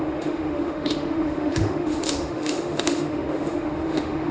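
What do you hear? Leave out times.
Crisp crunches of someone biting and chewing apple slices.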